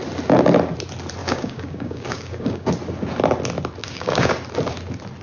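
Plastic packing tape wrapped around a cardboard box crinkling and crackling irregularly as fingers pick and pull at it.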